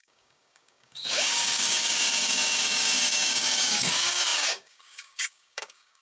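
Electric drill boring through a steel tube with a file-sharpened twist bit, its motor whining steadily for about three seconds. Near the end the whine winds down and stops, and a few light clicks follow.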